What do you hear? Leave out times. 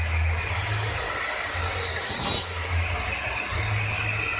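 Handheld circular tile saw (marble cutter) running and grinding through a ceramic floor tile, cutting a circular drain opening.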